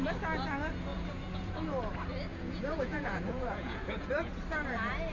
Sichuan Road, Shanghai - walking in the Street
walking in the Street, Binaural recordings, Zoom H6+ Soundman OKM II
Huangpu, Shanghai, China, 2 December, ~12:00